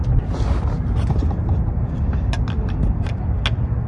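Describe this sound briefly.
Scattered light clicks and knocks of a metal bed frame being handled and fitted into a minivan's cargo area.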